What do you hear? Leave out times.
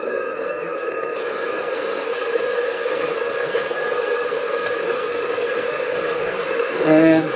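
Live-steam model boiler and Maxwell Hemmens Max 11 steam engine running at low pressure (about 30 psi), giving a steady hiss and hum that the owner calls quite loud.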